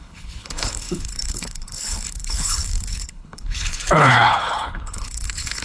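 Spinning fishing reel being worked as a bait is sent down: ticks and whirring from the reel's gears and bail. A short, louder sound about four seconds in falls in pitch.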